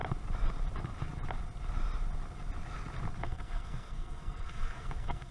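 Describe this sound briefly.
K2 Rictor skis sliding down a snow slope at speed, heard through a body-mounted camera: a steady rumble of wind on the microphone with frequent sharp scrapes and knocks as the skis run over the snow.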